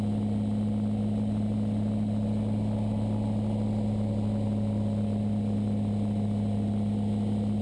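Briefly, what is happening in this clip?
Slingsby T-67 Firefly light aircraft's piston engine and propeller running steadily in flight, heard from inside the cockpit: a constant deep drone with an even tone above it.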